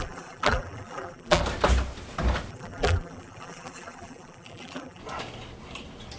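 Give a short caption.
A person walking up to a foam RC biplane on its wall mount and handling it.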